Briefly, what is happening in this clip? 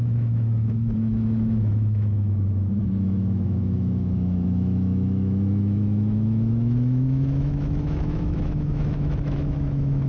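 Sport motorcycle engine running under way, heard from on the bike itself, its pitch rising and falling as the throttle is rolled on and off through the curves.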